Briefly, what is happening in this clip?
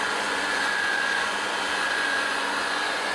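Corded electric rotary polisher running steadily with a foam pad pressed against a yellowed plastic headlight lens, buffing off the oxidised top layer. A constant motor whine.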